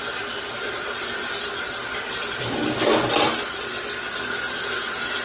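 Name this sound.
hum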